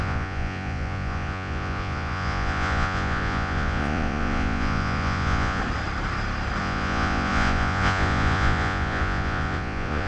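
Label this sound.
motorcycle engine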